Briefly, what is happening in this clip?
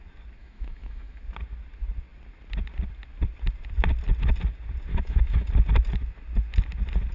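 Mountain bike riding fast down a rough dirt trail.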